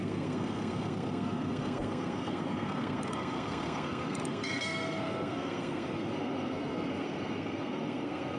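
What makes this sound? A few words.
train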